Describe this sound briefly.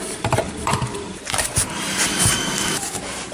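Scattered light clicks, taps and rustling of hands and a screwdriver handling an opened bench power supply's metal case and finned heatsink.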